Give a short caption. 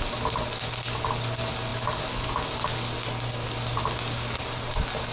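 Garlic frying in oil in a frying pan: a steady sizzle with scattered small pops and crackles, over a steady low hum.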